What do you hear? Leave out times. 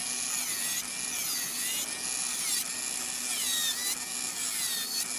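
Electric nail drill with a carbide bit, running at its lowest speed and filing product off a fingernail. A steady motor hum sits under a high whine that wavers up and down as the bit presses on and eases off the nail.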